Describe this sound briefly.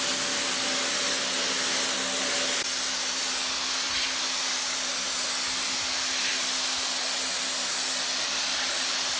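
Cecotec HidroBoost 1600 electric pressure washer running, its water jet hissing steadily against stone paving over a steady motor hum.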